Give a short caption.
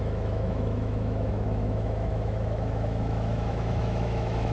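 A boat's outboard motor drives a river canoe at a steady cruising speed, a continuous low engine drone.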